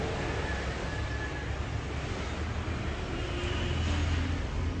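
A motor vehicle engine running nearby as a low, steady rumble that grows a little louder about three to four seconds in, over a background of street noise.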